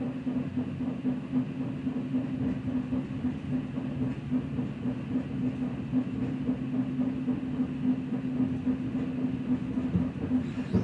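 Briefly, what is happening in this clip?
Inside an EN57 electric multiple unit running at speed: steady rumble of the wheels on the rails with a steady low hum.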